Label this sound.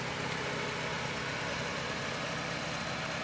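car engine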